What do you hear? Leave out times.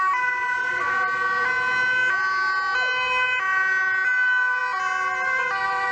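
Several two-tone sirens of passing ambulances, fire brigade and police vehicles sounding at once, their alternating high and low notes overlapping out of step.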